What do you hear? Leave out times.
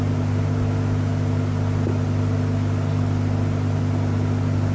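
Steady low electrical hum with a faint hiss, unchanging throughout.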